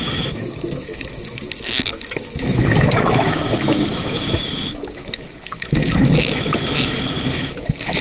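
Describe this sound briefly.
A diver breathing underwater through a scuba regulator.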